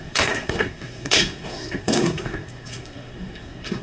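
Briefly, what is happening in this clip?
Scattered sharp clicks and taps of a computer keyboard and mouse in use, irregular rather than steady typing.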